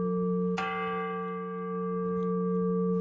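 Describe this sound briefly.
Two cathedral clock bells struck by their clock hammers.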